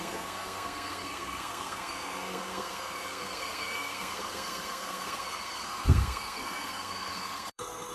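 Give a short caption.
Robot vacuum cleaner running.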